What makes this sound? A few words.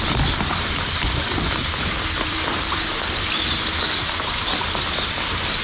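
crow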